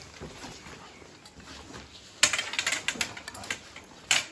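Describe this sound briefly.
Folding camp chair's metal frame rattling and clicking as it is folded and handled.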